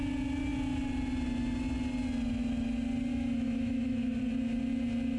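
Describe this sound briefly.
FPV quadcopter's electric motors and propellers whining steadily, the pitch drifting up and down with the throttle.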